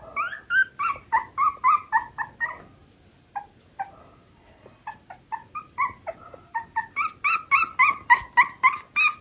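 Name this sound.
puppy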